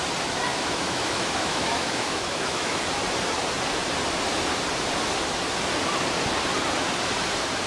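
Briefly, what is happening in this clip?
Steady rushing of water from a waterfall pouring over rock.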